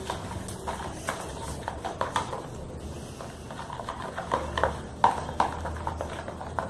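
A paintbrush stirring white glue and baking soda in a plastic tub to dissolve the soda, giving soft, irregular taps and clicks against the tub.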